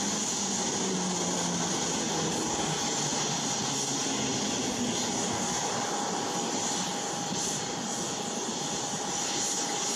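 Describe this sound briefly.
Boeing 737 MAX 8's CFM LEAP-1B jet engines idling with a steady whine.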